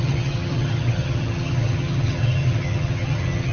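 A steady low hum with a few faint higher tones, unchanging throughout.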